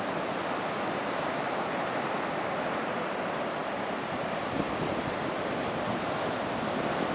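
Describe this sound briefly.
North Sea surf breaking on a sandy beach: a steady, continuous wash of waves, with wind buffeting the microphone.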